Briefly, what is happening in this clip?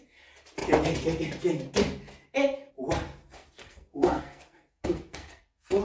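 A man's voice in short rhythmic bursts, vocalising dance-rhythm syllables rather than words, with low thuds of bare feet stepping on a wooden floor.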